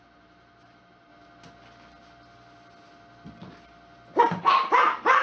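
A faint steady hum, then about four seconds in dogs break into loud, quick barking, about five barks in a second and a half.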